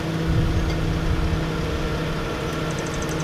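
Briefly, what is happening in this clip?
A vehicle engine running steadily at low revs.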